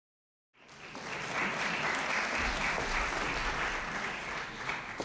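Audience applauding, starting about half a second in after silence and tapering off near the end.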